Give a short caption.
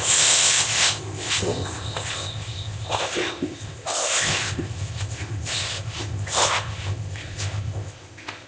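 Hands crumbling and rubbing a dry mix of powdered charcoal, sand, ash and cement, letting handfuls fall back into a plastic tub as a gritty, crumbly pour. Several louder rushes of falling grains come and go.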